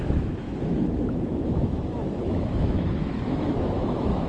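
Ocean surf breaking and washing up over the sand, a steady churning wash, with wind buffeting the microphone.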